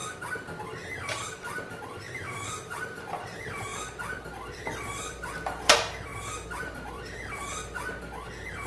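Small leather-and-card double-rise pneumatic motor squeaking in many short, irregular chirps as it is worked by hand and loaded with wooden blocks, over a steady low hum. There is one sharp knock about six seconds in.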